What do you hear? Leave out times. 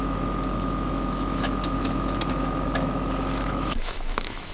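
Camp cooking: food sizzling in a pan, with utensils clinking and scraping against pots and dishes.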